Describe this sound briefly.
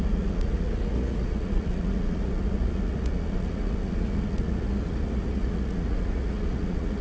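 A steady low machine hum, even throughout, with a few faint light ticks over it.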